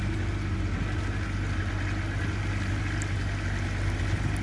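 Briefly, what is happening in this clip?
Boat motor running steadily under way, with a constant low hum.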